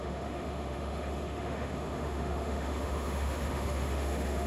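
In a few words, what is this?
bus engine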